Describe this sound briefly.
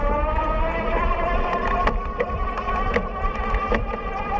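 A 48-volt, 350-watt geared rear hub motor whining under pedal assist at speed.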